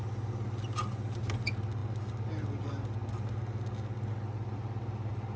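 Refrigeration compressor of a drinking fountain's water cooler running with a steady low hum, and a few faint clicks over it.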